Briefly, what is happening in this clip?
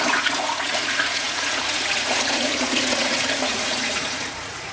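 A toilet flushing.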